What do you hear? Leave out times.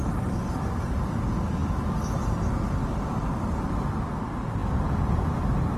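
A car driving at speed on a highway, heard from inside the cabin: steady engine and tyre road noise.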